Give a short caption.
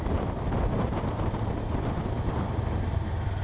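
Polaris RZR 900S side-by-side's twin-cylinder engine running under way on a dirt trail, heard from the cab, its note rising and falling with the throttle.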